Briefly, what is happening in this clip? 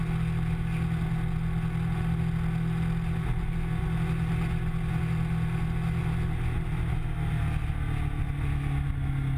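Kawasaki Ninja sport bike engine running at a steady cruising speed, heard close up from a camera mounted on the bike.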